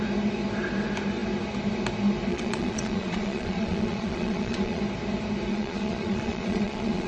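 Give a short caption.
Small, faint clicks and ticks of hand work as a weeding tool picks strips of transfer-tape masking off a laser-scored plywood round, over a steady low hum.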